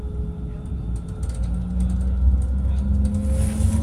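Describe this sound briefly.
Tram running on its rails, with a low rumble and scattered clicks.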